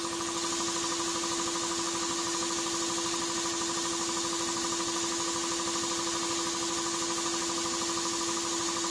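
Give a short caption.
Sandblast cabinet blasting: a steady hiss of air and abrasive from the ceramic-tipped nozzle as it strips paint and rust off a pressed-steel toy truck part, over a constant hum.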